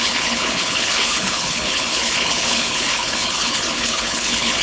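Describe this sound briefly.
Water running steadily from a kitchen tap into a sink.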